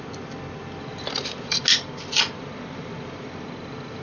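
A few short, light clicks and scrapes from small steel tool parts being handled and fitted together by hand. The two sharpest come about half a second apart, midway through.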